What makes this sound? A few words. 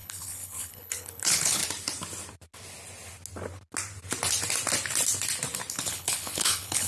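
plastic wrap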